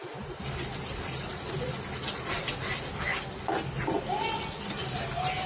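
A spatula stirring thick, simmering masala gravy in a non-stick frying pan, scraping and knocking against the pan over a soft sizzle, with one sharper knock about two-thirds of the way through.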